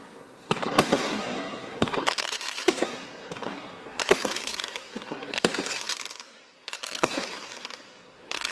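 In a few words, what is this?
fireworks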